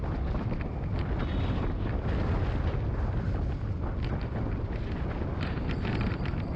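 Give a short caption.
Wind rumbling steadily on the microphone of a camera riding on a moving bicycle.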